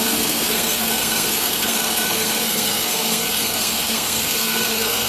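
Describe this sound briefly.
Grizzly band saw running steadily at speed, a constant whirring machine hum.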